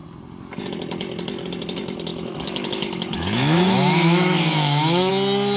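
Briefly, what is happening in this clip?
Chainsaw revving up and running at high speed in three bursts.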